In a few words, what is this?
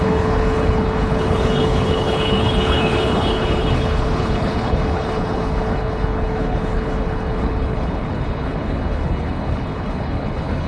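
bell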